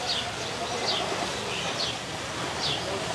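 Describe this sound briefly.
Aviary ambience.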